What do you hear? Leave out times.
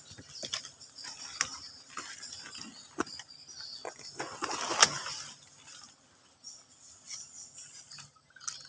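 Irregular snaps, crackles and rustles of twigs and leaves handled close by.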